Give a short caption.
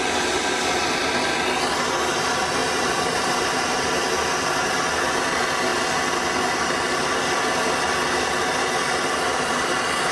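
Propane torch burning with a steady, loud hiss, melting silver for a casting.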